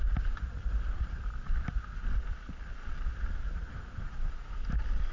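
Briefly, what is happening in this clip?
Skis sliding over off-piste snow with a steady hiss, under low wind buffeting on the microphone, with a few sharp knocks.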